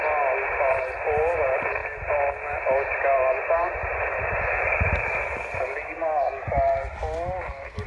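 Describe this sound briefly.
Single-sideband voice of a distant amateur station coming through a Xiegu X5105 transceiver's speaker on 21.240 MHz.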